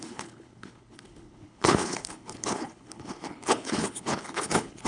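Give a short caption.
A Priority Mail package being slit and torn open with a pocket knife and its paper wrapping crumpled and rustled, in bouts of crinkling and tearing with short pauses.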